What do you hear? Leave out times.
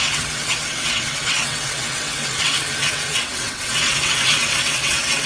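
Oscillating electric toothbrush running with a steady motor hum.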